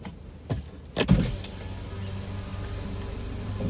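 A couple of light clicks and then a sharp knock about half a second in, followed by a steady low motor hum.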